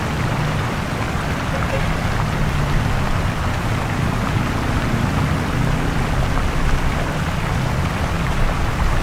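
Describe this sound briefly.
Busy city street traffic: a continuous wash of road noise over a deep engine rumble, swelling briefly several times as heavier vehicles pass.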